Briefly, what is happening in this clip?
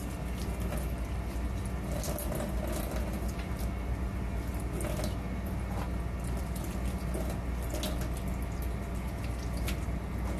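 Tap water running into a stainless steel kitchen sink and over charred grilled eggplants in a metal colander, with small clicks from hands handling and peeling them.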